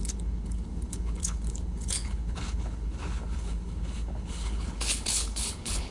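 Gloved hands and a rag scraping and rubbing at the engine's crankcase flange as the old oil pan gasket is pulled off and the surface wiped, over a low steady hum. Near the end, a quick run of short sharp noises.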